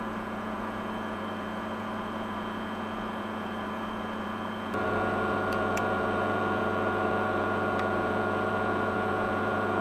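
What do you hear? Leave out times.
Portable air conditioner running.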